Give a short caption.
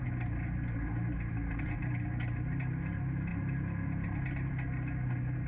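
A four-seater UTV's engine running steadily, heard from on board, with a few light rattles above the hum.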